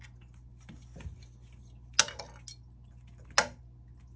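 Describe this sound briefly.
Irregular sharp clicks and taps from a kitten scampering and playing among wooden table legs on a wooden floor, over a faint steady low hum.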